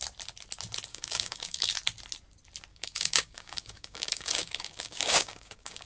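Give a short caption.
Foil wrapper of a Donruss football trading-card pack crinkling and tearing as fingers work the stubborn sealed top open.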